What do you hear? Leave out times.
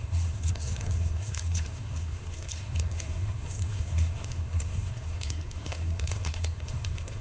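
Gift wrapping by hand, close up: wrapping paper crinkling and rustling.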